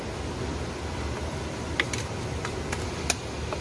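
Steady low rumble of an idling diesel truck engine, with a few sharp light clicks and taps of a spoon and plastic containers in the second half.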